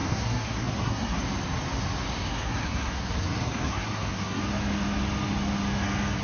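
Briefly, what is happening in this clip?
Steady road-traffic noise: a constant hum of passing vehicles.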